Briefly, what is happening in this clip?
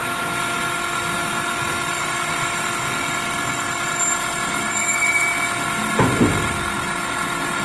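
Metal lathe running at 210 RPM while a parting tool is fed by hand into a knurled bar to part it off: a steady machine whine with several tones over the noise of the cut.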